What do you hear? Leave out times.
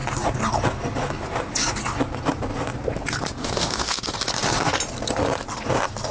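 Crisp crunching and crackling of soft blue-tinted freezer frost being bitten, chewed and pulled apart by hand, a dense run of small crunches throughout.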